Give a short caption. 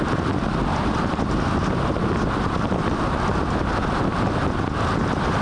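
Steady road and wind noise of a car travelling at expressway speed, an even rushing sound with no engine note standing out and no change in level.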